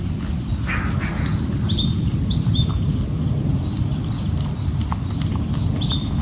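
Small birds chirping in two short bursts, a couple of seconds in and again near the end, over a steady low background rumble.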